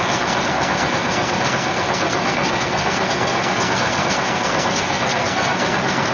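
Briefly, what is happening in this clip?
YMM 20 rice milling machine running steadily under load, driven by a Yanmar TF 300 single-cylinder diesel engine: a loud, even mix of diesel engine running and milling machinery.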